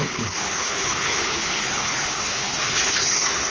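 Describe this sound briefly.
Vintage 1970 slot cars and an electric model train running on their tracks: a steady hiss of small motors and wheels with no clear tone.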